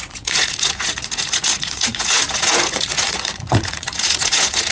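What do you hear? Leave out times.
Foil trading-card pack wrappers crinkling and tearing in many short crackles as packs are ripped open and the cards pulled out.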